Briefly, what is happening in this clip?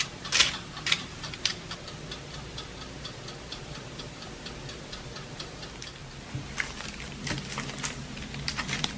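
Light taps and rustling as hands and a plastic scraper handle sticks of dough on plastic wrap and a parchment-lined baking tray.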